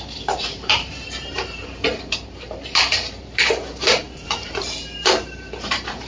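A small cardboard box of incense cones being worked open by hand: an irregular run of sharp cardboard clicks and scrapes, loudest around two and a half to four and a half seconds in.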